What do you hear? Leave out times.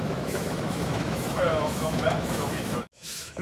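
Racer 75 wooden roller coaster train rolling along the track toward the station: a steady rumble of wheels on the rails.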